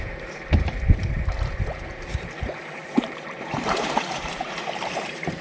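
Striped bass splashing at the boat's side as it is landed with a net, with two heavy thumps about half a second in.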